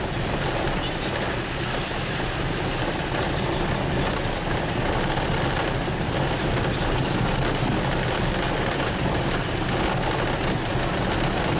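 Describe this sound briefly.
Car driving on a wet, rough road, heard from inside the cabin: steady engine and tyre noise with a low hum, and a few sharp knocks as the car jolts over the bumps.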